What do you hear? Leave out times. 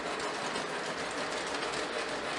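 Lionel O27 model train running on tubular three-rail track: a steady rumble and whir of the wheels and electric motor, with light ticking throughout.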